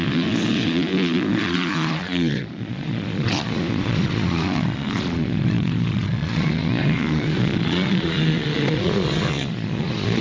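Several motocross bikes racing on a dirt track, their engines overlapping and revving up and down as the riders throttle and shift gears.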